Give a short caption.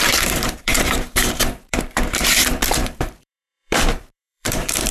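Sports card packaging and cards being handled as a box is opened.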